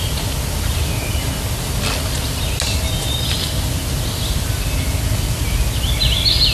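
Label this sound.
air rifle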